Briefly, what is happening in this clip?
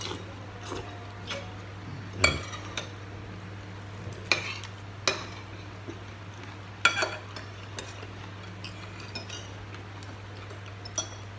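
Spoons and forks clinking and scraping against ceramic plates and bowls at irregular intervals while eating, over a steady low hum.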